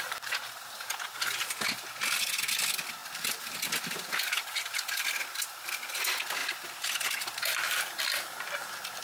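Hard plastic parts of a Furby being handled and pried apart by hand as the front shell comes off the mechanism: irregular small clicks, taps and scrapes.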